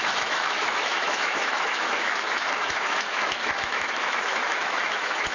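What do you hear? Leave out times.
A large auditorium audience applauding: dense, even clapping that holds at a steady level throughout, the closing applause for a lecture.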